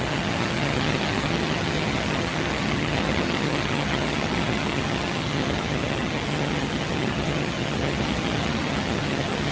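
River water pouring over a weir and churning in the white water below it: a steady, unbroken rush.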